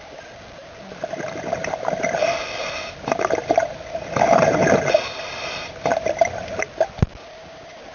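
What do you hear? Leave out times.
Underwater scuba breathing.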